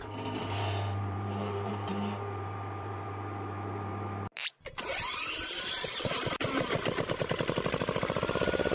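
Small electric motor running with a steady hum. After a short break just past halfway, a fast, even pulsing whir takes over.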